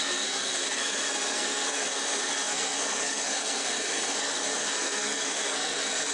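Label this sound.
vacuum cleaner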